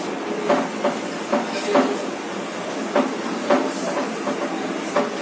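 Whiteboard eraser wiped back and forth across a whiteboard: a run of short, uneven rubbing strokes, a few a second.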